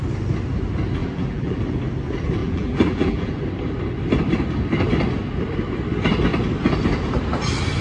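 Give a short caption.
Electric passenger train running past on the station tracks, its wheels clattering over the rail joints and points in a long, uneven run of clicks over a low rumble.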